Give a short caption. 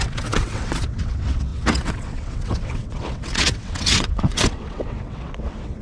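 Nylon tent stuff sacks rustling and swishing as they are picked up and carried, with footsteps on dry leaves and dirt.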